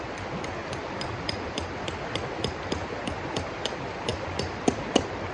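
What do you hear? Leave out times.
Shallow river flowing steadily.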